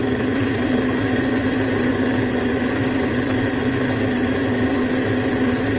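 Electric stand mixer running steadily at a constant pitch, its beater creaming butter and sugar as an egg is beaten in.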